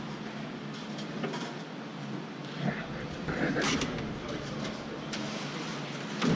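Repair-shop background noise: a steady hum with a few sharp clanks, the loudest near the end.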